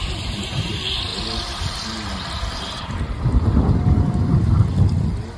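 Water bubbling and trickling in an aerated goldfish pond, its hiss fading about two and a half seconds in, with wind rumbling on the microphone that is strongest in the second half. Faint voices in the background.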